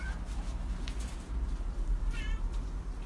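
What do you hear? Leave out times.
Cats meowing.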